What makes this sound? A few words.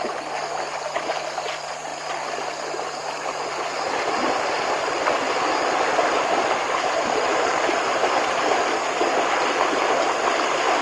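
water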